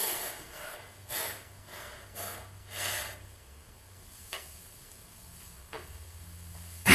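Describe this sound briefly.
Heavy breathing of a person doing barbell squats.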